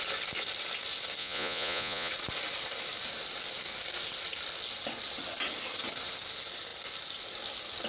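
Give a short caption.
Chopped onions sizzling in hot mustard oil in an aluminium pressure cooker, stirred with a steel ladle that clicks against the pot now and then.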